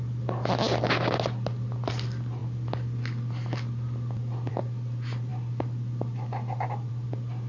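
Fine-tip pen tapping and scratching on paper in short strokes, with a rustle of the hand settling on the page about a second in. A steady low electrical hum lies under it.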